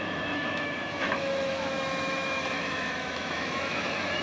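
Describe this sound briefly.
JCB crawler excavator's diesel engine running under working load, with a whine that rises and falls as the boom and bucket move, and a few sharp knocks.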